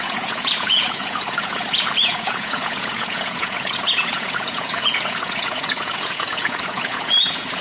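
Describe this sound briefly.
Steady running water, like a stream, with birds chirping now and then above it.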